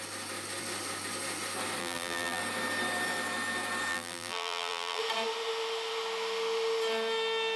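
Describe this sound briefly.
A band saw runs with a steady low hum, cutting the rough rounded corners off a wooden tabletop.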